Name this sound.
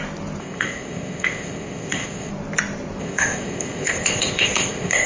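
parrot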